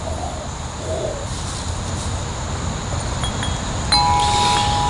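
Metal tube wind chime sounding about four seconds in, two clear tones starting together and ringing on steadily.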